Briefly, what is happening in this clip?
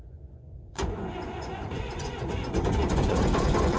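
Track loader's diesel engine firing up on a cold start after sitting for months in the cold.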